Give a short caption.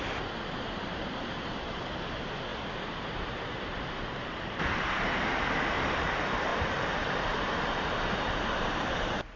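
Steady rushing of waterfalls and fast river water, a dense noise of falling water that jumps abruptly in loudness and tone several times as the shots change.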